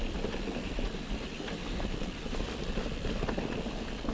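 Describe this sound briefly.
Electric mountain bike being ridden over a rough trail: tyres rumbling and scraping on stony ground, with irregular rattles and knocks from the bike, and a faint steady whine that comes and goes.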